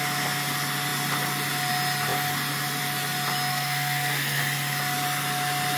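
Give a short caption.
Canister vacuum cleaner running steadily: a low hum and a thin steady tone over the rush of air.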